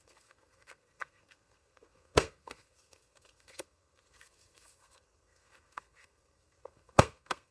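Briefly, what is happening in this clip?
Stampin' Up Envelope Punch Board's corner-rounder punch pressed down through folded cardstock.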